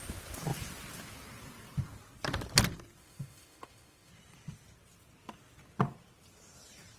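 Heavy rain hissing, dying away as a door is handled and shut with a loud thunk about two and a half seconds in; a few lighter knocks follow.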